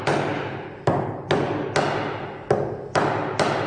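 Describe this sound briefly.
Metal-headed hammer striking the handle of a Narex mortise chisel as it chops a mortise in a block of wood.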